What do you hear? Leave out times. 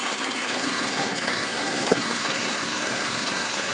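Bamboo train (norry) under way, its small single-cylinder petrol engine running steadily as it drives the axle by belt, with the clatter of the cart on the rails.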